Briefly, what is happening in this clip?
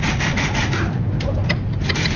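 Scraping and rubbing of the steel upper control arm being worked into its frame mount.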